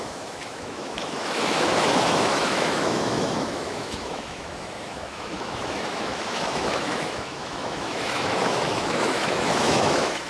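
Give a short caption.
Small Baltic Sea waves breaking and washing up on a sandy shore.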